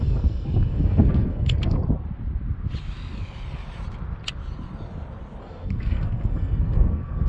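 Strong gusty wind buffeting the microphone in a low rumble, with a few short sharp clicks.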